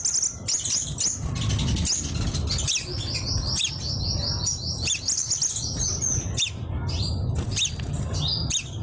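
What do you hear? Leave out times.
Male crimson sunbird singing: a clear, loud, high-pitched run of sharp chirps and rapid trills.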